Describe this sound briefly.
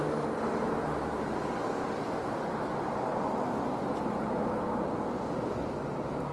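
Steady distant engine rumble with a low hum that comes and goes.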